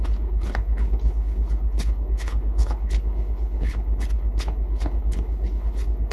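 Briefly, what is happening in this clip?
Tarot deck being shuffled by hand.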